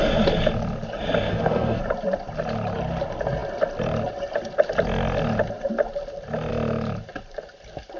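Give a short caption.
Muffled underwater rumble and water rush heard through a camera's waterproof housing as it moves through the sea, with scattered small clicks.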